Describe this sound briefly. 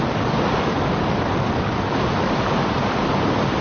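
Creek water rushing steadily over rocks.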